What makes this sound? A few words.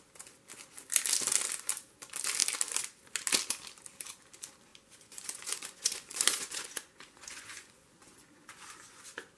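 paper rustling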